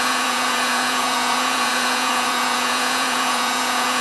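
Electric heat gun running steadily, a constant rush of hot air over a low, even motor hum, blowing on an acrylic rod to soften it for bending.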